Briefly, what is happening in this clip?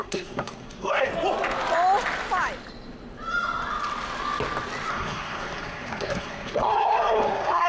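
Table tennis rally: after a quiet moment.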